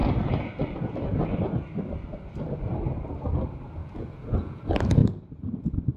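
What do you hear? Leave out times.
Wind buffeting the microphone over the road rumble of a moving vehicle, in uneven gusts.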